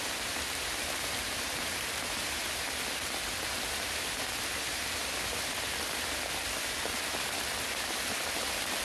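Steady rain falling: an even hiss with a few faint, scattered drop ticks.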